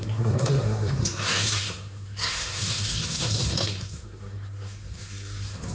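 Kitchen tap running into a sink while green asparagus spears are rinsed and rubbed under the stream. The splashing swells and eases as the spears move through the water.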